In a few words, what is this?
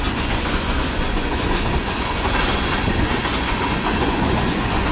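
freight train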